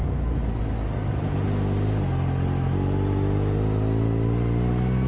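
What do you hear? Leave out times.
Yamaha YXZ1000R SS's three-cylinder engine running under throttle, the revs rising and falling several times.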